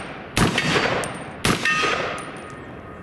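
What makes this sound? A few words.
rifle gunshot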